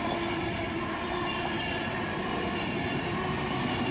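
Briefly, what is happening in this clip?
Class 390 Pendolino electric train passing close by: a continuous rumble of wheels on rail, with a faint steady hum over it.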